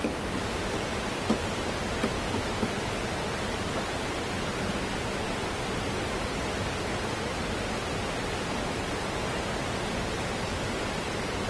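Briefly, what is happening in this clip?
Steady rushing hiss with a few scattered knocks.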